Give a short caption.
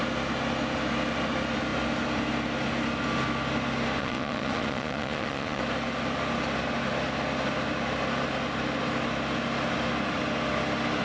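Engine of a Plasser & Theurer APT 1500 RA rail welding machine running steadily: an even mechanical hum with several held tones.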